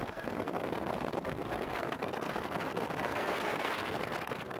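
Steady rush of wind on the microphone of a motorboat underway at speed, with the boat's engine running underneath.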